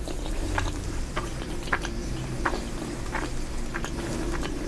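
A person chewing a mouthful of paneer tikka masala with rice: soft mouth clicks at irregular intervals, about two a second, over a low steady hum.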